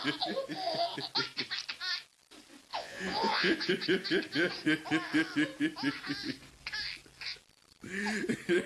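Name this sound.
laughter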